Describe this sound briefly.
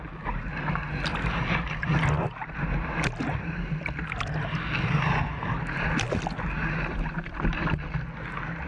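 Sea water rushing and splashing over a board-mounted camera as a kitesurfer is dragged through the surf, with a steady low rumble underneath.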